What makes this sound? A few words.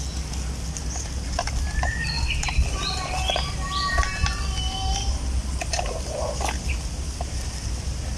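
birds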